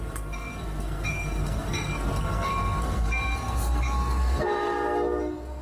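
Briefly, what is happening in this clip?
Several EMD SD60 diesel locomotives with 16-cylinder 710 engines pass close by.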